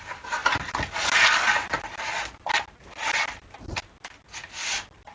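Wooden model parts being picked up and handled: faint rubbing and scraping in several short bursts, with a couple of soft knocks.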